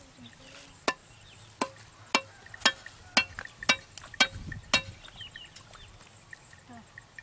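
A small wooden stake being knocked into wet ground with a stick: eight sharp knocks, about two a second, stopping about four and a half seconds in.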